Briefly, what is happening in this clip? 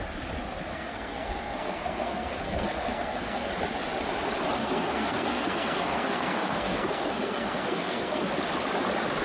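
Flowing water rushing steadily.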